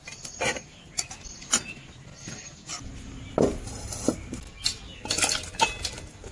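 Steel cookware clinking and knocking as jackfruit pieces are tipped from a steel strainer and bowl, with scattered light clinks and one sharp knock about three and a half seconds in, the loudest sound.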